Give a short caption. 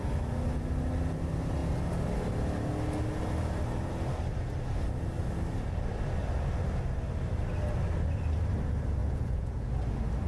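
V8 race car engine running hard on track, heard from inside the cabin.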